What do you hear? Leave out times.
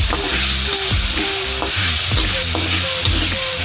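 Chicken, onion and carrot strips sizzling in a hot metal wok while a metal spatula stirs and scrapes them, with frequent sharp scraping ticks.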